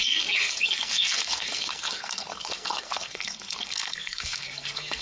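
Pointer dog lapping up milk, a quick irregular run of wet licking clicks.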